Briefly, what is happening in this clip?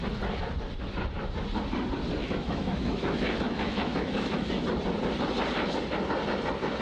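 Steam locomotive working hard as it approaches and passes with a train of coaches, its exhaust beating over a steady rumble.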